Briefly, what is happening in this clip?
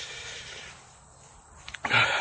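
A man breathing hard through the mouth against the burn of a super-hot chili pepper.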